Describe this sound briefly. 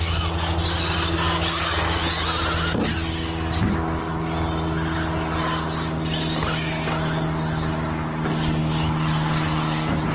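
Team Associated B5M electric 1/10 2WD RC buggy running laps on a plastic tile track.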